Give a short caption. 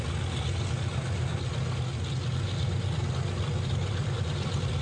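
Boeing B-29 Superfortress's four Wright R-3350 radial piston engines running at taxi power: a steady, heavy low drone.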